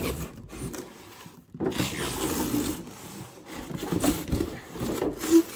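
Cardboard scraping and rubbing as a packaging box is pulled open and its inner tray dragged out: a few short scrapes, then a longer, louder stretch of scraping from about one and a half seconds in.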